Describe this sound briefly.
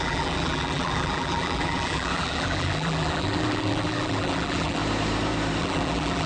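MerCruiser 4.3-litre V6 sterndrive engine running, a loud steady mechanical noise.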